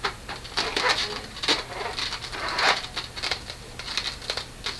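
Irregular clicks and knocks from hands working at a small plastic sewing machine, handling the fabric and the parts around the needle and presser foot rather than stitching.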